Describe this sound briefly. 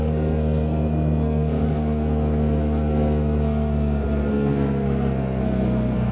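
BMW F800GT's 798 cc parallel-twin engine and exhaust, heard from the rider's seat while riding at a steady pace.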